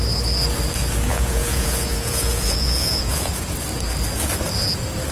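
Crickets calling in repeated high trills of about half a second each, with a few soft rustles from hands working in dry grass.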